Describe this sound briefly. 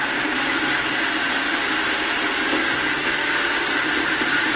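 Countertop blender motor running steadily at speed, blending a hot strawberry-and-cream ice cream base until smooth.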